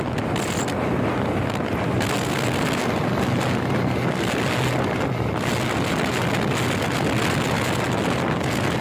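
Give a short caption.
Bajaj motorcycle riding at around 70 km/h, its engine humming steadily under loud wind buffeting on the microphone.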